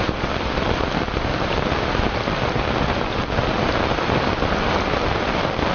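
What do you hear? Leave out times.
Heavy rain pouring steadily, a dense unbroken hiss of rain falling on leaves, ground and paths.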